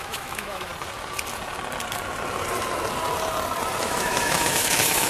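Electric train at a station: a steady hum with a slowly falling whine and faint crackling, growing gradually louder. The crackling and hum come from the pantograph arcing on the frosted overhead catenary wire.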